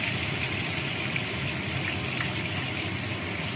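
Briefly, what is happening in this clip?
A kitchen extractor hood's fan running steadily, with tofu cubes sizzling in hot oil in a wok.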